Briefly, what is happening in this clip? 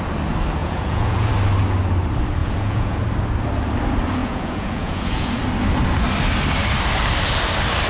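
Street traffic: cars passing with a low engine rumble and tyre noise, swelling and fading as each vehicle goes by.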